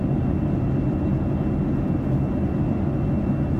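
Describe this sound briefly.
Steady cabin noise inside a Boeing 787 Dreamliner in flight: engine and airflow noise, strongest in the low range, with a faint steady high tone above it.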